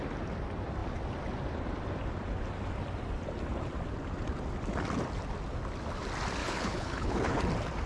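Sea waves washing over shore rocks, with wind buffeting the microphone. The wash swells louder briefly about four and a half seconds in and again for a second or two near the end.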